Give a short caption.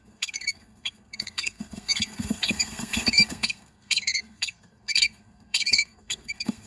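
Peach-faced lovebird nestlings peeping.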